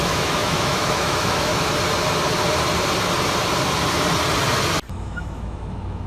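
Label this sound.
air noise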